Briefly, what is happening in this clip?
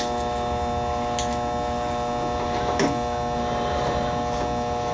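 Steady electrical hum with about six short, sharp metal clicks as an Allen key turns in the set screws of a Teac A-3340 reel-to-reel deck's reel table.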